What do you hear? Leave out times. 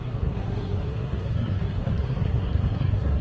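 Busy city road traffic: cars and motorcycles running past in a steady rumble.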